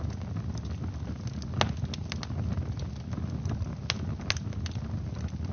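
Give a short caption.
Wood fire burning in a fireplace: a steady low rumble of flames with scattered sharp crackles and pops from the burning wood.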